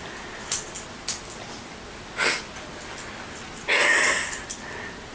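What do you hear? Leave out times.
Dog rooting with its nose in bed covers as it tries to bury a chew bone: a few short rustles and breaths.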